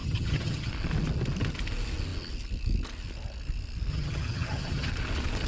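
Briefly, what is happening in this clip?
Santa Cruz Nomad carbon mountain bike descending a dirt trail: heavy wind buffeting on the camera microphone, tyre rumble, and frequent short clicks and rattles from the bike as it rolls over roots and rocks.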